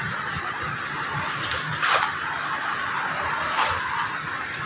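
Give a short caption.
Footsteps on a leaf-littered forest trail, with scattered sharp snaps of twigs and leaves and some dull thuds, over a steady high hiss of forest background.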